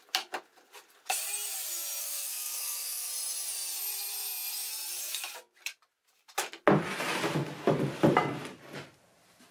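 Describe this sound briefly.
Wood and an aluminium saw guide rail being slid, scraped and knocked about on a workbench as a straight cut is lined up, in irregular bursts of rubbing with a few light knocks.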